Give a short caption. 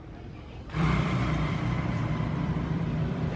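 Road traffic: vehicles passing close by, the noise starting suddenly and swelling and fading several times.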